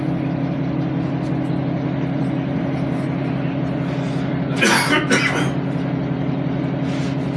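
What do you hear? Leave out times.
A transit bus's engine idling with a steady low hum, heard from inside at the front of the bus.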